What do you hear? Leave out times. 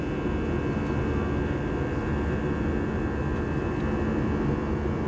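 Steady cabin noise of an Airbus A319-100 in its climb, heard from a seat over the wing. The jet engines and the rushing air make an even roar, with a steady low hum and a faint higher whine on top.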